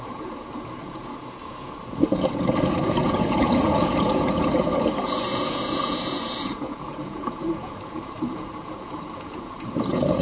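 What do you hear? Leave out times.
A scuba diver breathing through a regulator underwater.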